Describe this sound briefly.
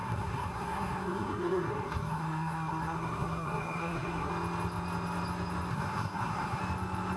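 Cabin sound of a Renault Clio Cup race car at racing speed. The engine and drivetrain whine climbs slowly through long stretches of full throttle, and the pitch steps several times with gear changes.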